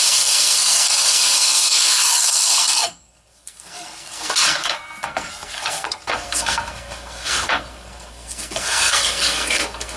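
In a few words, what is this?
circular saw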